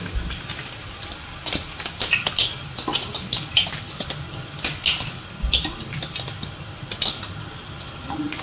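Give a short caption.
Hot oil crackling and spitting under a yufka börek shallow-frying in a pan: scattered sharp pops at irregular intervals.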